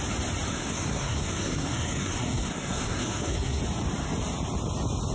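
Steady rushing noise of water pouring down the Hume Dam spillway from its open gates and churning into the river below.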